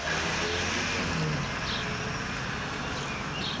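Outdoor street ambience: a steady wash of traffic noise with faint voices mixed in, starting abruptly at the cut.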